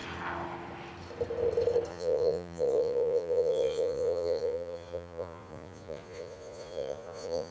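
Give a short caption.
Boiling water poured from a kettle into a glass teapot.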